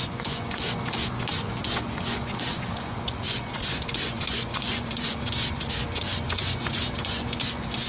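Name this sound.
spray bottle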